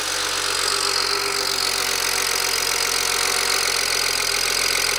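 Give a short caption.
BMW N54 twin-turbo inline-six idling steadily, its newly installed index 12 piezo fuel injectors super loud with the engine cover off; otherwise the engine runs fine.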